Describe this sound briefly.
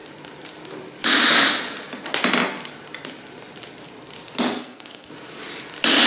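Hand hammer striking a set hammer held on a red-hot steel chain-link bar on an anvil.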